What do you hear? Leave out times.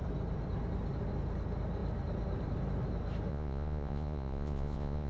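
Fishing boat's engine running steadily, a loud low rumble, with a few faint clicks over it.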